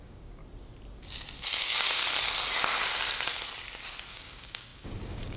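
Hot oil poured over scallions on a Chinese-style steamed fish, sizzling. The sizzle starts about a second in, is strongest for about two seconds, then dies away.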